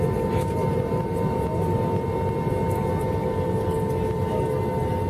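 Airbus A321 jet engines running at taxi idle, heard inside the cabin as a steady rumble with a steady hum and a higher whine over it.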